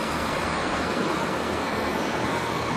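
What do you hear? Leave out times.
A diesel limited express train pulling into the station on the next track, its engines and wheels making a steady, unbroken noise.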